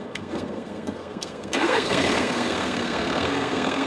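Linde forklift engine starting with a sudden catch a little under two seconds in, then running steadily. A few light knocks are heard before it.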